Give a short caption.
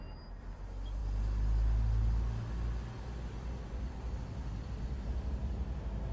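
Bombardier Talent diesel railcar passing close by, a low rumble of engine and wheels on the rails that eases as it draws away.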